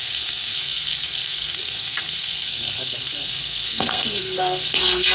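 Chicken pieces frying in oil with onions, garlic and ginger in a steel pot, a steady sizzle, while a metal spoon stirs and knocks against the pot a few times about four to five seconds in.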